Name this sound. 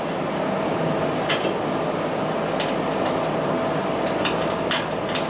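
machine noise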